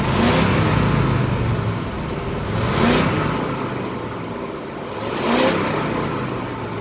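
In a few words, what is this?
car engine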